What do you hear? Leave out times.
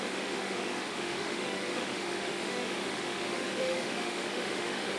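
Laser cutter running as it cuts through half-inch birch plywood: a steady mechanical hum with a few held tones, one of which wavers slightly now and then.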